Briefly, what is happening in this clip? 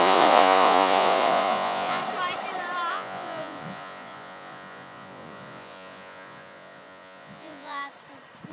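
Narrow-gauge electric train, the NÖLB E7 locomotive hauling a rake of coaches, passing close by.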